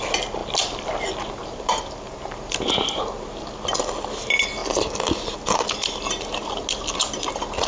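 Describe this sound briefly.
Close-up eating sounds of spicy instant noodles: slurping, wet chewing and smacking, with forks clicking against plates, as many short sharp sounds scattered throughout.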